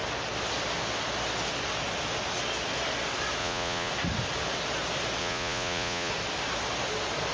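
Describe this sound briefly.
Water at a rolling boil in a pan of grated green papaya: a steady, loud bubbling hiss.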